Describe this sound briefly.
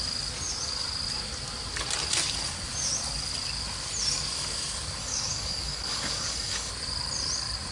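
A steady high-pitched insect call runs on throughout, broken by several short bursts of rustling grass and handling noise.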